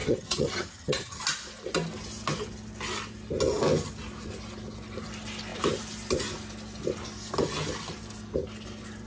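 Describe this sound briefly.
A metal spoon stirring and scraping in a pan of simmering conch stew, with many short clicks and knocks of spoon on pan over a faint sizzle and a steady low hum.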